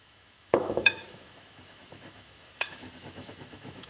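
Metal fork clinking against a glass mixing bowl while grated pumpkin and breadcrumbs are stirred: a soft thud and a bright ringing clink about a second in, another lighter clink near three seconds, with faint rustling of the filling between.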